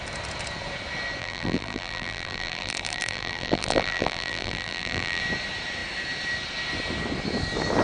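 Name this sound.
jet airliner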